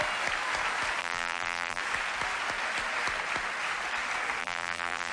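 Studio audience applauding: steady, even clapping.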